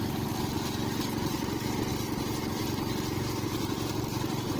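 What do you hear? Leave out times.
Tractor engine running steadily under load while pulling a rotary tiller and a multi-row corn planter through dry soil.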